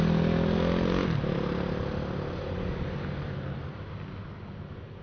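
Dirt bike engine running close by with a steady note, its pitch dropping away about a second in. Then traffic and wind noise that fades out gradually.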